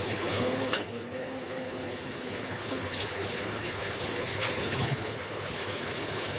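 Snow peas and baby squid frying in a stainless steel wok over a gas flame, a steady sizzling hiss, with a few knocks and scrapes of a wooden spatula against the pan about a second in and again around three and five seconds in.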